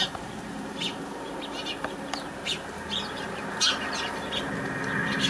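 House sparrows chirping: short, high chirps repeated irregularly, one louder about three and a half seconds in, over a faint steady low hum.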